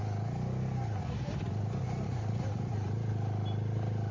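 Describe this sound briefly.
Motorcycle engine running loud as the bike pulls away.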